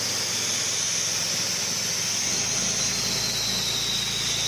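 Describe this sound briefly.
Dry sandblaster blasting grit through a hand nozzle, stripping the stain off wood: a steady hiss of compressed air and abrasive, with a thin high whistle on top and a steady low hum underneath.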